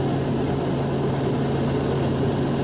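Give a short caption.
Helicopter in flight heard from inside the cabin: a loud, steady drone of engine and rotor with a constant low hum.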